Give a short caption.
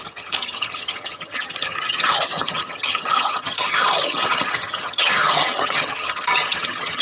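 Metal spatula stirring thick curry gravy in a metal pan: several scraping strokes, with a sharp clink of spatula on pan late on.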